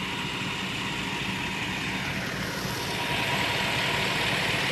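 Fire engine idling with a steady low hum, a rushing hiss growing louder from about halfway through.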